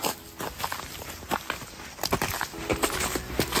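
Footsteps on a gravel path strewn with dry fallen leaves, a handful of irregular steps, most of them in the second half.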